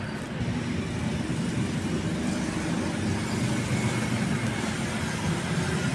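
A steady low rumble throughout, engine-like.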